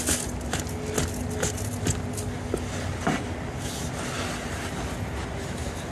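Steel tines of a Razorback digging fork being stepped down into soil through wood-chip mulch: a series of crunches and scrapes, about two a second at first, then a softer scratching. A steady low hum sits underneath.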